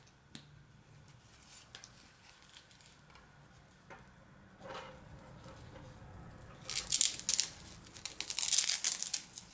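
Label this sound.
velcro strap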